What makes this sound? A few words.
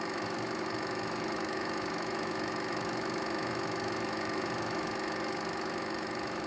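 film projector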